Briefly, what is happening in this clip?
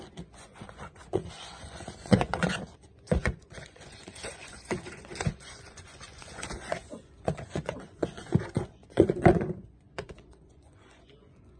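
Cardboard shipping mailer being opened and handled by hand: irregular scraping and rustling of cardboard, with sharp clicks and knocks as the boxes are moved.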